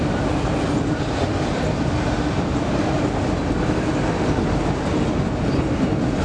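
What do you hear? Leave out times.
Autorack freight cars rolling past on steel rails: a loud, steady rumble of wheels on track with a constant hum.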